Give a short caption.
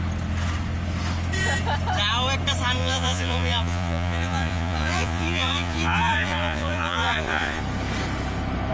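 Engine of a CNG auto-rickshaw running with a steady low hum, heard from inside the passenger cab.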